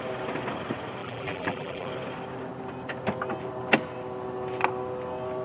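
A sedan's engine running with a steady hum, while the driver's door unlatches and swings open about three seconds in, followed by a few sharp knocks as the driver climbs out.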